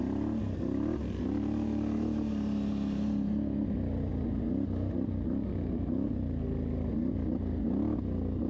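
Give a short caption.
Off-road vehicle engine running under way on a trail, its pitch rising and falling again and again with the throttle.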